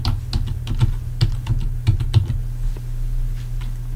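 Computer keyboard typing: a run of light, irregularly spaced key clicks over a faint steady low hum.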